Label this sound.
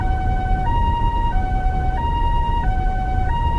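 ambulance siren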